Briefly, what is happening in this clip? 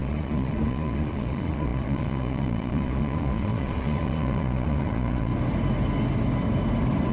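A WAP-7 electric locomotive hauling an express train rolls in toward the platform, its rumble growing steadily louder as it draws near.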